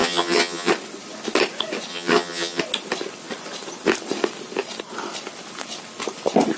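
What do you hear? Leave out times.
Edible chalk and Uzbek clay being bitten and chewed.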